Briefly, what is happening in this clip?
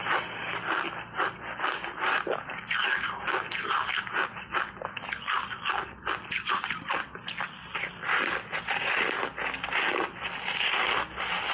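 Refrozen ice bars heavily coated in matcha powder being bitten and chewed.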